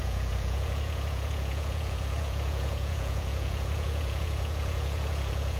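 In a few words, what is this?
excavator engine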